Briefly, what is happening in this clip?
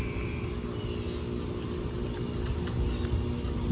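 Outdoor background noise: a steady low rumble with a continuous mechanical hum and a few short high chirps.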